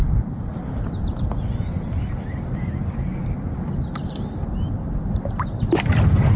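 Small birds chirping faintly over a steady low rumble, with one sharp knock about five and a half seconds in.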